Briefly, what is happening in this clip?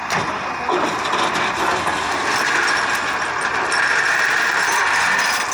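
Heavy diesel vehicle engines running steadily.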